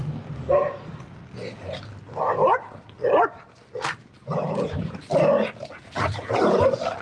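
Dogs barking repeatedly in short, irregular barks, with a sharp click about three and a half seconds in.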